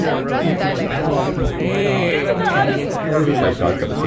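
Several people's voices talking over one another at once: overlapping chatter of mixed voices, with no single speaker standing out.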